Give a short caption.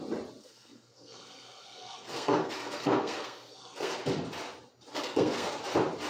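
Heavy footsteps and knocks on the stairs as an upright piano of about 750 lb is carried down a flight of steps on one mover's back.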